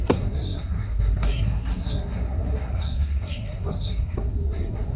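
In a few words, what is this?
bird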